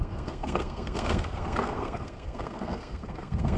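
Mountain bike riding fast down a dirt singletrack: knobby tyres rolling over dirt and roots, with the chain and frame rattling in many quick clicks. A low rumble of wind on the microphone grows louder near the end.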